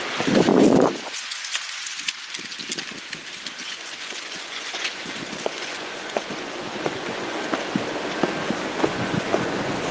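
A brief rush of noise about half a second in, then faint steady hiss with scattered soft ticks: handling noise and footsteps from someone walking with a handheld camera.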